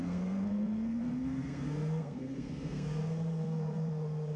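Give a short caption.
Motorcycle engine running under way on a climb, its pitch rising and falling with the throttle and gear changes.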